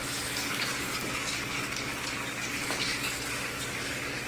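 Marinated chicken pieces deep-frying in hot oil: a steady sizzle with scattered small crackles.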